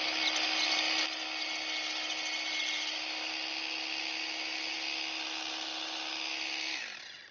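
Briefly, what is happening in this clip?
Cordless rotary hammer drill boring a bolt hole into sandstone, running steadily at full speed with a constant whine.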